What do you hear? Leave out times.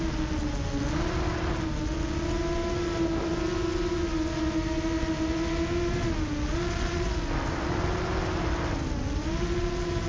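Emax 250 racing quadcopter's four Emax MT2204 2300KV brushless motors spinning HQ 6045 props at speed, heard from the onboard camera: a steady high motor whine that dips in pitch briefly a few times, with several bursts of rushing air noise.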